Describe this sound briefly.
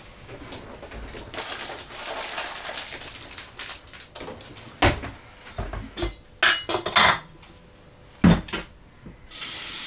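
Kitchen handling: a handful of sharp knocks and clinks of crockery and a cupboard.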